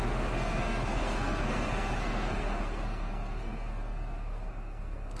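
Saab 9-5's climate-control blower blowing cold air as a steady rush, over the low hum of the idling engine; the rush eases off over the last couple of seconds.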